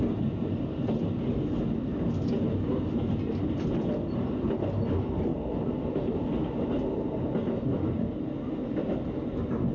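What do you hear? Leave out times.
Cabin running noise of a JR Kyushu 787-series electric express train at speed, heard from inside the passenger car: a steady low rumble of wheels on rail with scattered faint clicks.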